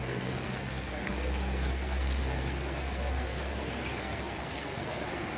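Steady rain falling and hitting the roofs and ground, with a low rumble joining in from about one to four seconds in.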